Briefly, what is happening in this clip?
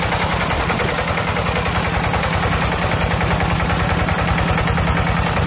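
Single-cylinder diesel engine of a homemade rice harvester built from a two-wheel hand tractor, running steadily under load with a fast, even firing beat as it works through a flooded paddy. It grows slightly louder as the machine comes closer.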